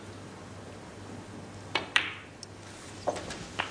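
Snooker balls clicking: the cue tip strikes the cue ball and, a fifth of a second later, the cue ball hits the black with a sharper click. A few fainter knocks follow over the next two seconds as the balls run on, under a quiet arena hush.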